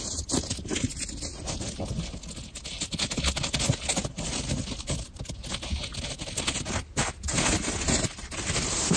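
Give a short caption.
Tissue paper rustling and crinkling as hands handle and unwrap a tissue-wrapped doll box.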